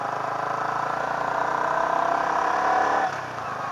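Yamaha R15 v3's single-cylinder engine pulling as the motorcycle rides on, its note rising a little and getting louder for about three seconds, then falling away suddenly.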